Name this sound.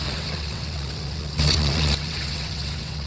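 ocean waves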